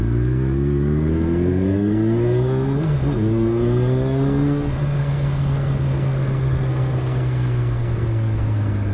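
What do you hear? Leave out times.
A road vehicle's engine running under way with wind and road noise. Its pitch sinks slowly as it slows.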